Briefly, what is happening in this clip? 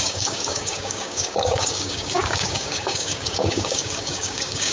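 Garlic and small onions sizzling in hot sesame oil in a frying pan, with knocks as the onions drop in one by one and a wooden spatula stirs them.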